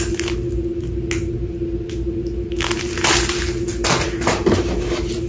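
Scattered crinkling and rustling of product packaging being handled in a shipping box, starting about halfway through, over a faint steady hum.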